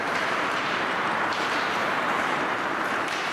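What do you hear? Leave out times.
Steady ice-rink din during an ice hockey game, with a few faint scrapes and taps from skates and sticks on the ice.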